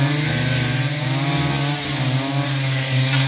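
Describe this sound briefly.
Petrol brush cutter running and cutting grass, its engine speed rising and falling repeatedly as it works through the growth.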